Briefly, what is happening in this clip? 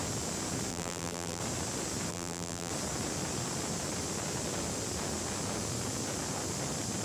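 Stovetop pressure cooker whistling.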